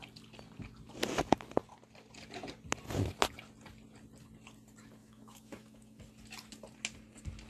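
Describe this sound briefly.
Near-quiet room with scattered soft clicks, taps and rustles from puppies moving about a pen, over a faint steady hum.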